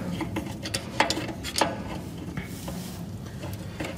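A few faint metallic clicks, spaced under a second apart in the first two seconds, from a screwdriver turning the adjuster of a VW Beetle's front drum brake.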